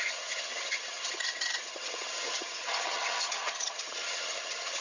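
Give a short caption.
Busy metal-workshop noise: tools scraping and clattering against sheet metal.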